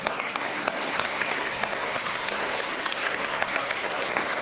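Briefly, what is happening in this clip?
Audience applause that starts suddenly and carries on steadily: a dense crackle of many hands clapping.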